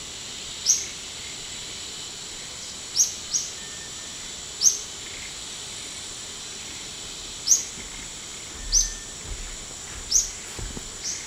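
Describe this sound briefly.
Outdoor ambience.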